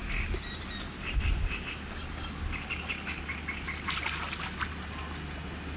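Birds calling faintly in short, irregular chirping phrases, with a few light clicks.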